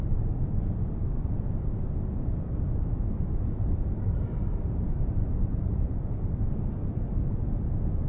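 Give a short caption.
Steady low rumbling background noise, even and unbroken.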